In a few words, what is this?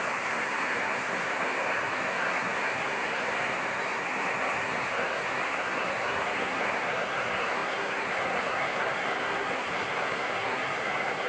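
water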